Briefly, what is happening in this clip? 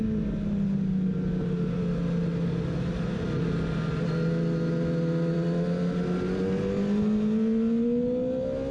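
Kawasaki ZX-7R's inline-four engine heard on board at speed, over a steady rush of wind noise.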